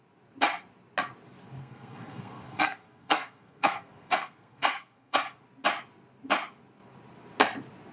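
Chef's knife slicing brown button mushrooms on a cutting board: a steady run of sharp knife taps against the board, about two a second, a dozen in all.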